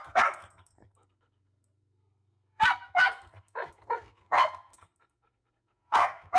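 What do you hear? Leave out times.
A dog barking.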